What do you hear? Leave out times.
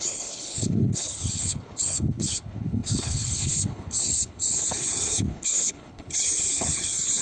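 Aerosol spray-paint can hissing as paint goes onto a wall.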